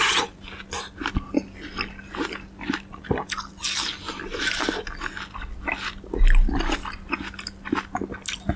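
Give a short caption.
Close-miked eating of fresh fruit: crisp bites and wet chewing at an irregular pace.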